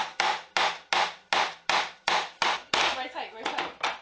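Claw hammer striking a whole coconut on a chopping board: loud, sharp hammering blows, about a dozen at roughly three a second, coming slightly quicker near the end, as the hard shell is beaten to crack it open.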